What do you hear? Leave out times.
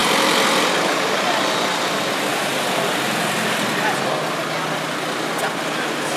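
Road traffic: a slow line of cars and camper vans moving past close by with engines running, with indistinct voices of passers-by in the background.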